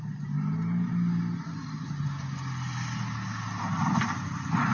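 Single-engine light aircraft's piston engine and propeller droning steadily as it comes in to land, the pitch shifting slightly. About four seconds in it grows louder and rougher, with a rushing noise, as the plane nears.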